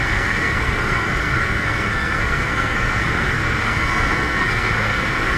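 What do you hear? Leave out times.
Steady drone of a skydiving jump plane's engine and propeller, heard from inside the cabin.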